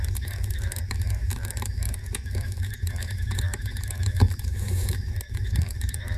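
Wood fire burning down to embers, crackling with a dense, irregular stream of small pops and snaps over a steady low rumble.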